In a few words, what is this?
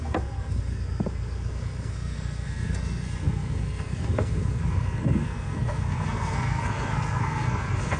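rumble and knocks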